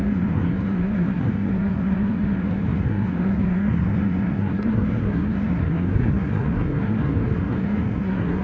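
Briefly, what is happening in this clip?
Car driving at highway speed, heard from inside the cabin: a steady engine drone with road and tyre noise.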